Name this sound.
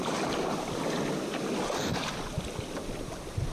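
surf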